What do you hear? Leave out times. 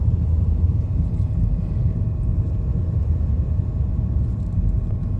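Steady low rumble of a moving road vehicle, engine and tyre noise, with a faint steady whine running under it.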